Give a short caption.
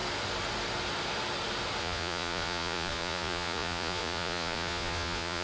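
Miniature Stirling engine running at a steady speed: an even whirring noise with a faint steady hum under it.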